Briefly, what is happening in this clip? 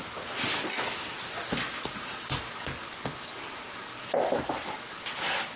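A kitchen knife cutting a ball of fresh pasta dough into pieces on a wooden butcher-block counter: scattered sharp knocks and taps of the blade and handling on the wood.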